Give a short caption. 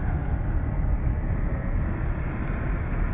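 1/10-scale MST CFX RC crawler's 27-turn brushed electric motor and gears whining as it drives, the pitch gliding up and down with the throttle over a steady low rumble.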